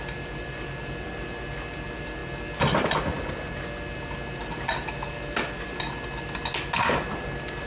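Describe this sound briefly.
Scattered sharp clicks and small knocks of hands working on an RC buggy's brushless motor, pulling its wire plugs and handling parts on the plastic and metal chassis, over a faint steady hum.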